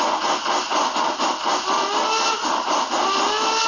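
Steam locomotive running with fast, even chuffing, about six beats a second. A short tone with overtones sounds twice over it, about two seconds in and again from about three seconds in.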